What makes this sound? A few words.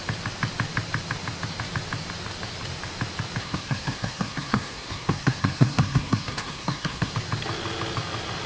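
stylus tool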